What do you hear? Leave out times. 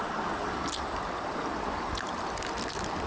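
Plastic drink bottle and plastic snack wrapper being handled.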